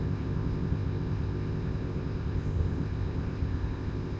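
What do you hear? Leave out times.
Steady, loud cabin noise of an Airbus A220-100 in flight: a deep rumble of airflow and its Pratt & Whitney PW1500G geared turbofan engines.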